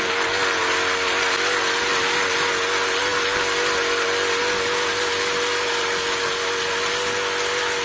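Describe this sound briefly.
Petrol brush cutter with a cultivator attachment.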